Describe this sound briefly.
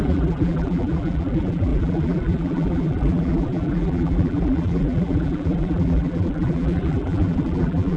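Steady in-flight cabin noise of a Boeing 757 heard beside a window near the wing engine: a deep rumble of the jet engines and airflow with a faint steady whine.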